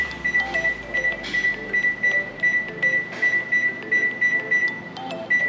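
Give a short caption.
Electric oven's control panel beeping as it is set to preheat to 425 °F.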